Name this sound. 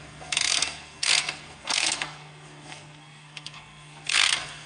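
ratchet wrench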